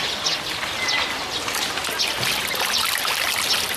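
Common carp splashing and thrashing in shallow water at the pond's edge while spawning: a run of small, irregular splashes and sloshing that gets busier about halfway through.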